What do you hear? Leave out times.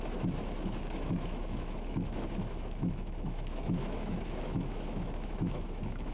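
Heavy rain drumming on a car, heard from inside the cabin.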